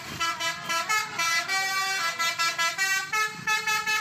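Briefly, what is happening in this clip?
Basuri telolet horn on a tour bus playing a fast, tuneful run of short horn notes that step up and down in pitch without a break.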